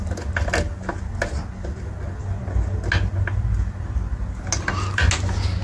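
Multimeter test probes and thin low-voltage wires being handled: scattered light clicks and taps, the sharpest about five seconds in, over a low steady hum.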